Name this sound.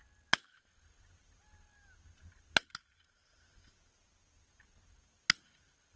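shotgun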